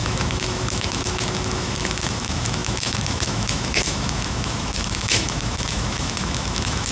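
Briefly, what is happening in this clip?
Dry twigs and sticks burning in a small metal fire bowl, crackling with frequent irregular sharp snaps and pops over a steady low background.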